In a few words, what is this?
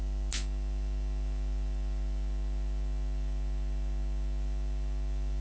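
hum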